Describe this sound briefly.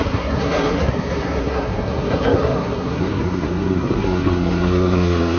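Diesel engines running: a BOMAG single-drum road roller working close by.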